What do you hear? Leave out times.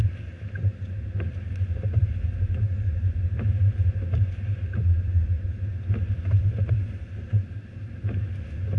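Low rumble inside a car's cabin in a snowstorm: the car's running engine and wind buffeting the car in irregular gusts.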